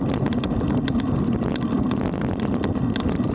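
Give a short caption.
Wind buffeting the microphone of a camera mounted on a road bike riding at about 34 km/h, mixed with the steady rumble of the tyres on the road and many small rattles and clicks from the bike.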